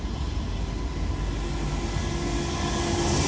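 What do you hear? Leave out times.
West Midlands Railway electric multiple unit running through the platform.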